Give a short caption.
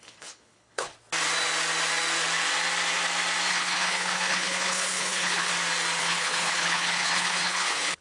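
Cordless drill boring into cedar.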